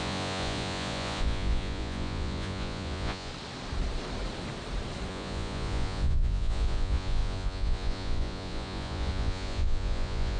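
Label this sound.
wind noise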